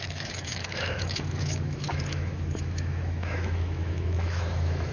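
Steady low hum of a passing vehicle or road traffic, swelling a little toward the end, with light metallic jingling and clicks over it.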